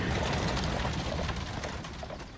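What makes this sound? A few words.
coach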